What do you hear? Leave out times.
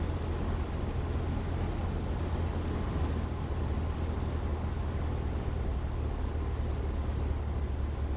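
Cabin noise of a Cessna 172SP in flight: the four-cylinder Lycoming engine and propeller make a steady low drone, mixed with the rush of air over the airframe, holding level without change.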